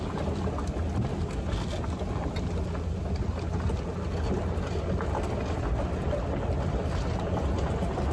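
Open golf cart driving over a gravel track: a steady low rumble of wheels and wind buffeting the microphone, with a couple of short knocks from bumps.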